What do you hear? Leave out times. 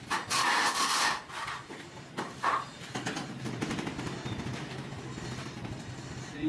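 Hand tools scraping and knocking on ceramic floor tiles and mortar during tile laying.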